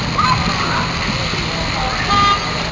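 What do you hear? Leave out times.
Outdoor street ambience: indistinct voices of passers-by over a steady low hum of traffic.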